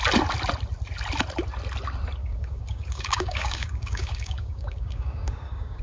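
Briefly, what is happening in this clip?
A large hooked fish thrashing and splashing at the surface of shallow water as it is played on a fishing pole and drawn in to the bank, with several separate splashes.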